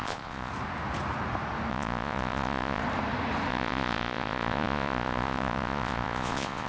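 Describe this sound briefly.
1/8-scale ARRMA Typhon brushless RC buggy.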